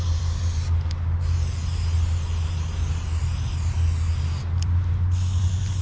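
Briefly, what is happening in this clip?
Aerosol spray-paint can hissing in long sprays.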